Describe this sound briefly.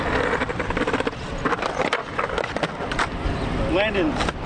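Skateboard wheels rolling on concrete, with clacks and scrapes as the board hits and grinds a curb during slappy curb tricks.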